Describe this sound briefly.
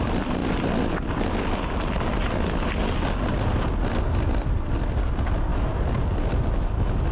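Wind buffeting the microphone of a camera on a moving bicycle: a steady, deep rush with no break.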